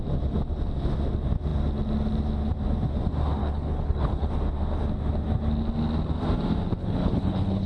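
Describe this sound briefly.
Motorcycle engine running at road speed under heavy wind noise on the microphone.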